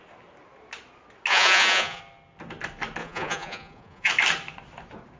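Metal tools and suspension parts clicking and clattering at a car's front wheel hub during repair work, with two loud, sudden bursts of noise about one and a half seconds in and again near the four-second mark, and rapid ticking between them.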